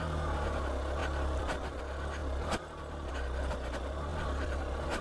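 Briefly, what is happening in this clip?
Hero XPulse 200 4V's single-cylinder engine running as the motorcycle is ridden along a rough off-road trail. A loud low rumble runs under it, with scattered knocks and rattles throughout.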